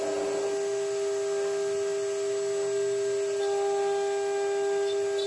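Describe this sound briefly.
CNC router spindle spinning up.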